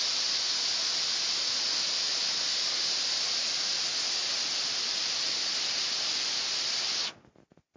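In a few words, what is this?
waterfall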